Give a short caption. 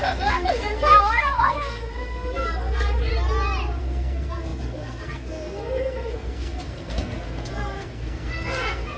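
Street voices: children calling out and people talking among the crowd.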